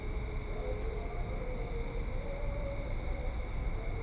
Broads Rd, Lusaka, Zambia - Lusaka evening prayers...
call for evening prayers from Lusaka Mosques....
Lusaka District, Lusaka Province, Zambia, 18 June 2018, 19:20